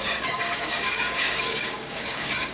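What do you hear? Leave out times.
Metal wire whisk scraping rhythmically around an enamelled pan as it stirs a bubbling butter-and-flour roux, with the roux sizzling underneath.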